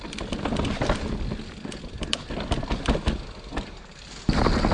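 Mountain bike rolling down a dirt trail: tyres rumbling over the ground, with many sharp clicks and rattles from the chain and frame. About four and a half seconds in, a louder, steady rushing noise sets in.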